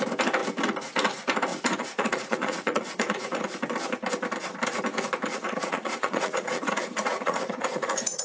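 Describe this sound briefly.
Old tub drain being unscrewed from the bathtub with a tub drain wrench.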